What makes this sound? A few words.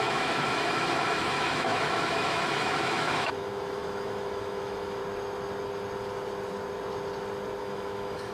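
electric kettle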